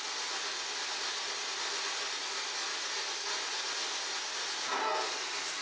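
Spirit box hissing with steady radio static as it sweeps through stations. About five seconds in, a short voice-like fragment comes through the static, which the investigators hear as the answer 'both'.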